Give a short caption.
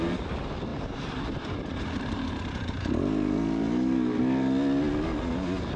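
Off-road dirt bike engine revving hard, its pitch climbing in repeated sweeps and dropping back between them as the throttle opens and closes, over constant wind and riding noise.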